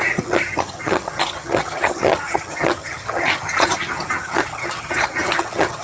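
A person chewing food with the mouth open: wet, irregular smacks and clicks, several a second.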